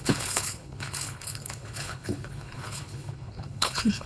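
Coffee beans being poured from a crinkly bag into the clear chamber of a stainless-steel pepper grinder: the bag rustles and the beans rattle. A few sharp clicks come as the grinder is handled, with a cluster near the end.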